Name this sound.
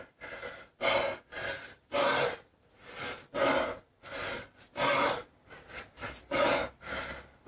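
breathing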